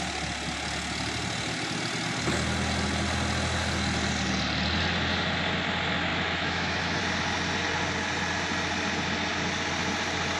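Sonalika DI-50 RX tractor's diesel engine running steadily under load while its rear-mounted rotary tiller churns dry soil, getting a little louder about two and a half seconds in.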